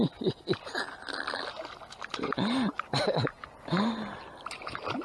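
A big freshwater drum splashing at the water's surface as it is reeled up beside the boat, in several short splashes, with short wordless grunts and exclamations from the angler.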